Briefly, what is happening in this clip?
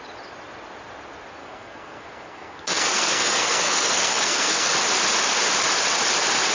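Steady rush of a snowmelt mountain river at a distance.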